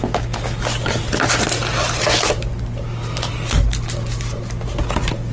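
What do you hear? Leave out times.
Foil-wrapped trading card packs crinkling and rustling as they are pulled out of a cardboard hobby box and stacked.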